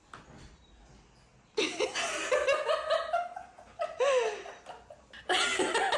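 A woman laughing in repeated bouts, starting about one and a half seconds in.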